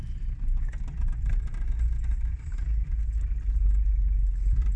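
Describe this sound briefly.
A car driving, with a steady low rumble and frequent small rattles and knocks throughout.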